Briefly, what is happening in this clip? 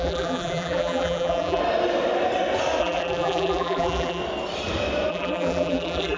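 Indoor handball game: the ball bouncing on the wooden court again and again while players and the bench call out, all echoing in a large sports hall.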